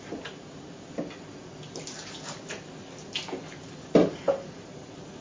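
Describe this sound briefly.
Scattered clinks and knocks of the old sump pump's pipe and fittings being handled at the pit, with water dripping and trickling.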